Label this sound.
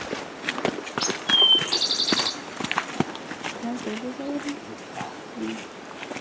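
songbird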